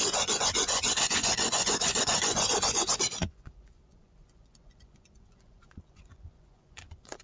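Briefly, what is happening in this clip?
A steel kitchen knife held in a Hapstone T1 angle guide is stroked quickly back and forth across a sharpening stone, making loud rasping strokes in runs with short pauses.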